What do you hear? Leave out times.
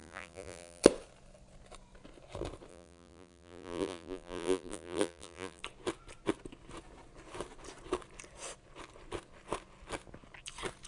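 Bites and chewing of ice coated in matcha green tea powder: a steady run of soft, powdery crunches.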